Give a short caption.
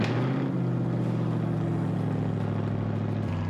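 Chevrolet C8 Corvette's V8 just after start-up.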